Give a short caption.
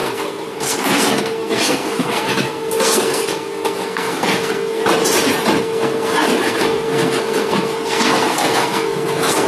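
Fly ash brick plant machinery running: a pan mixer churning fly ash mix and a belt conveyor turning. A steady mid-pitched hum with irregular clattering and knocks.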